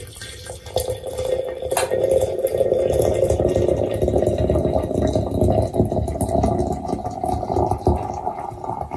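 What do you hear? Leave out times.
Water being poured into a china teapot, the pitch of the filling rising steadily as the pot fills.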